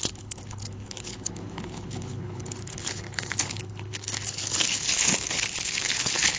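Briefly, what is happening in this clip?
Plastic shrink wrap being stripped off a Blu-ray case. Scattered small clicks and scratches come first.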